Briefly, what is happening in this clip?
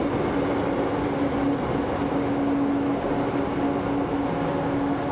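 A Seoul Subway Line 3 GEC chopper-controlled 3000-series electric train pulls into an underground station and runs past along the platform, slowing with a loud, steady rumble of wheels on rail and some clicking over rail joints.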